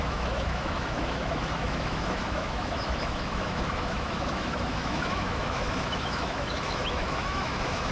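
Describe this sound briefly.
Small houseboat under way: a steady low motor hum with water washing and trickling past the hull.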